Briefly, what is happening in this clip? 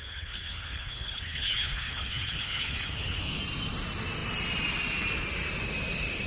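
Aircraft engine growing steadily louder: a high whine slowly falls in pitch over a rushing noise and a deepening rumble.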